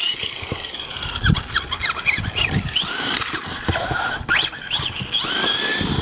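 Brushless electric motor of an RC buggy, an Arrma 2050 kV motor on a 4S LiPo supply, whining up and down in pitch with quick throttle bursts as the buggy drives. A louder low rumble comes in about five and a half seconds in.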